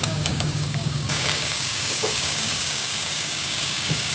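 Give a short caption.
Water poured onto the red-hot, rusted impeller hub of a water pump, hissing and sizzling as it flashes to steam.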